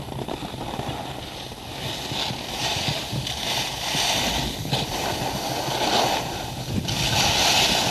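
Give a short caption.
Skis carving turns on packed snow.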